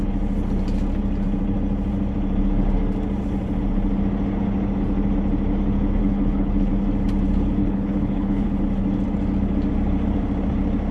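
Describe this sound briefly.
Semi-truck diesel engine running steadily with an even low drone.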